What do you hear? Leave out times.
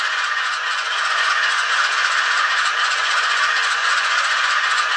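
GE diesel engine sound from an ESU LokSound V5 Micro decoder, played through tiny 9 mm × 16 mm sugar cube speakers in N scale Atlas Dash 8-40BW locomotives: a steady, thin, rattly running sound with no bass.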